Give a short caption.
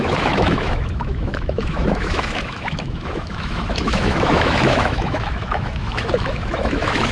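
Kayak paddle blades dipping and pulling through the water in repeated strokes.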